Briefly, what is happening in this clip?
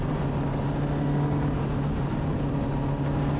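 Lancia Delta Integrale's turbocharged four-cylinder engine pulling hard at rally pace.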